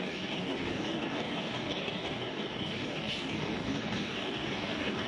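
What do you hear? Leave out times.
Freight train cars rolling past close by, a steady rumble and clatter of steel wheels on the rails.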